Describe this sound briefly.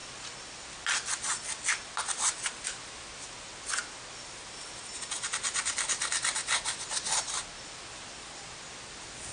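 Metal-tipped dotting tool scraping pressed eyeshadow out of the pans of a plastic palette.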